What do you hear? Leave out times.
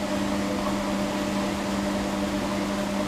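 Workshop heater running: a steady hum over a hiss.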